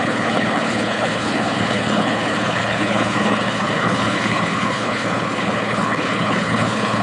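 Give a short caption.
Case 2670 Traction King tractor's turbocharged six-cylinder diesel engine running steadily, working a dirt pan.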